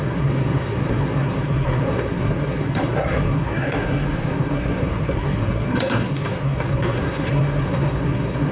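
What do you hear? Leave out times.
A steady low hum.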